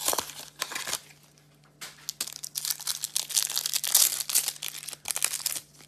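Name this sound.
foil wrapper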